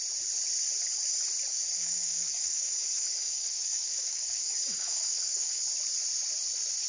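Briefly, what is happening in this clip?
Steady creek-side outdoor ambience: water gently trickling under a high, even insect drone, with a few faint knocks.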